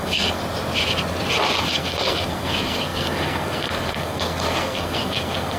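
Garden trowel scooping sandy soil and tipping it into a small plant pot: soft scrapes and trickling, crunching grains, with a few louder scrapes in the first couple of seconds.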